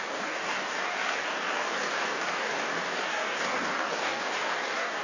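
Audience applauding in a gymnasium, a steady spatter of many hands clapping that tapers off near the end.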